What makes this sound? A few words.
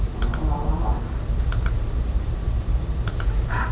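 computer mouse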